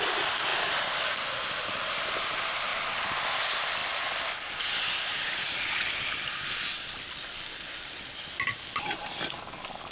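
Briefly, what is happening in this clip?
Food sizzling in hot oil in a pan and being stirred, with a spoon knocking against the pan.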